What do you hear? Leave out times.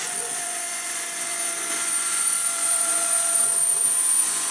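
Router spindle of a hobby CNC mill running while it cuts aluminium plate: a steady whine with hiss.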